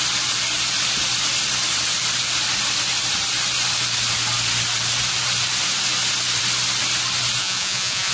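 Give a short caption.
Man-made stone waterfall: water spilling in thin streams over stacked stone blocks and splashing onto the rocks below, a steady, even splashing hiss.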